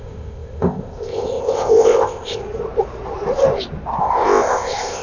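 Accordion bellows way cover being pushed back along a CNC sawjet's rail, its pleats rustling and rubbing as they fold together in two long pushes. A single knock comes just under a second in.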